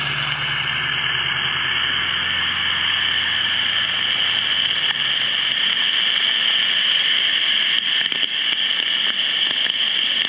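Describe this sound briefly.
Steady rush of heavy rain and running floodwater.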